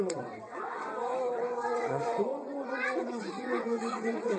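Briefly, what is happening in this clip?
A crowd of small children talking and calling out at once, many voices overlapping with no single speaker standing out.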